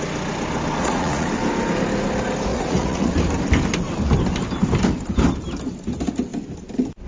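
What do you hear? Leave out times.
Pickup truck with a camper driving slowly over a stony dirt track: engine running, with knocks and crackles from the tyres and body over the rough ground.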